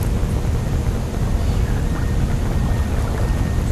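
Steady low rumble of wind buffeting the microphone, with a hooked catfish splashing at the surface beside the boat.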